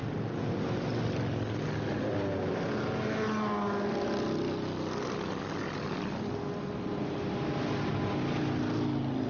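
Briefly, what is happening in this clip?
Many large touring motorcycles riding past in procession, their engines running together in a steady, loud din, with single bikes rising and falling in pitch as they pass.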